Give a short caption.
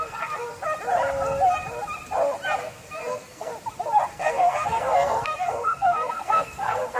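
A pack of rabbit-hunting dogs baying and yelping without a break, several voices overlapping, as they run a rabbit's trail.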